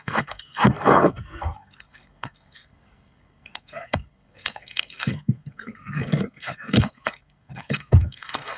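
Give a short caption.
Tape-covered paper and plastic crinkling and rustling in irregular bursts, with short sharp clicks, as a handmade paper blind bag is cut open with scissors and its tape-wrapped contents are unwrapped by hand.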